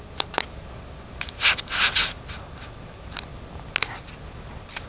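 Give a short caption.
Handling noise from a GoPro camera in its mount inside a car: a few sharp clicks and short rubbing and scraping noises over a low, steady rumble from the car.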